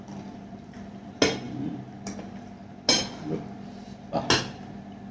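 Metal spoon clinking against steel dishes during a meal: three sharp clinks a second or two apart, with a weaker one between the first two.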